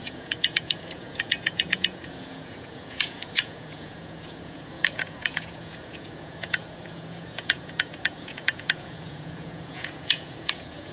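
Metal clicks from the hammer and action of a Mendoza Western munisalva pellet pistol as it is handled. A run of small clicks comes first, then three pairs of sharper clicks, each pair about half a second apart.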